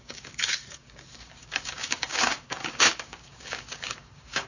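A sheet of white paper being folded and creased by hand: a series of short paper rustles and crinkles, the loudest about three seconds in.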